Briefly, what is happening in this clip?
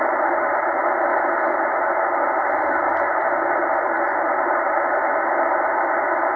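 Tecsun H-501X shortwave receiver in lower sideband giving a steady, narrow, muffled hiss of band noise while being tuned up through the 80-meter amateur band.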